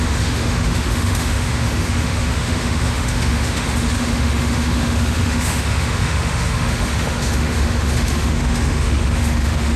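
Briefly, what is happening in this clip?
Steady rain falling, with scattered drop ticks over a low rumble.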